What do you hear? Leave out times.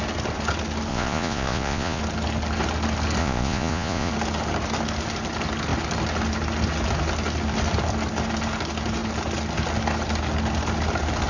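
Fishing boat's engine running steadily, a low constant drone over a steady rushing hiss.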